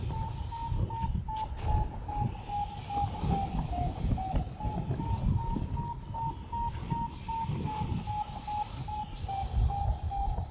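Paraglider variometer giving its climb tone: short beeps at about two to three a second, their pitch wavering slightly as the lift changes, a sign that the glider is climbing in rising air. Wind buffets the microphone underneath.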